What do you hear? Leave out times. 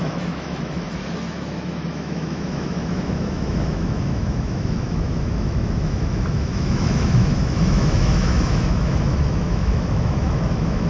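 Steady wind buffeting the microphone over the wash of ocean surf.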